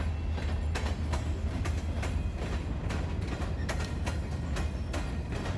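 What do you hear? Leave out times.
Norfolk Southern freight train of covered hopper cars rolling past close by: a steady low rumble with wheels clacking irregularly over the rail joints.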